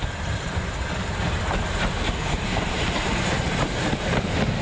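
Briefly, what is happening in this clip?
LMS Ivatt Class 2 2-6-2 tank engine working a train.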